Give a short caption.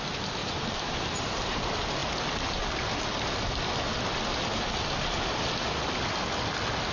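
Very heavy downpour of rain: a dense, steady hiss of rain with a few sharper splashes of drops.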